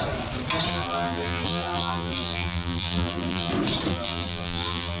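Fried rice being stir-fried in a wok: a steady sizzle with a metal spatula scraping and knocking against the wok now and then. Voices talk in the background.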